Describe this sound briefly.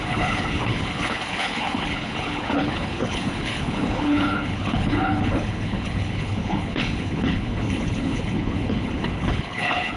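Class 56 diesel-electric locomotive 56303 running just ahead of the carriage, its Ruston-Paxman 16-cylinder engine a heavy rumble along with the carriage wheels on the track.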